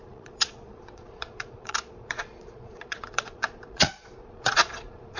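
Plastic clicks and clacks from a 3D-printed trigger, gear and breech-ram mechanism being worked on an HPA foam-dart blaster. The loudest, sharpest burst comes about three and a half seconds in and fits the air core firing at the end of the trigger pull.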